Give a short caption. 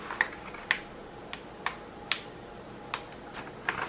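Protective release paper being peeled back from the double-sided adhesive of a diamond painting canvas: about a dozen sharp crackles and clicks at irregular intervals as the tacky glue lets go of the paper.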